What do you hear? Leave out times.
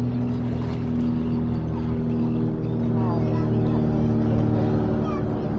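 Motorboat engine running steadily with a low hum.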